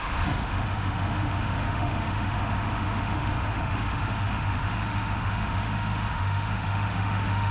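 Ford 7.3L Powerstroke turbo-diesel V8 catching right at the start and running on at idle, with a steady whine over the engine note. This is its first start after a valve-spring swap, heard from the driver's seat. The idle settles about six seconds in.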